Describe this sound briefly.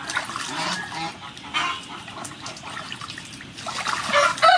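Poultry calling.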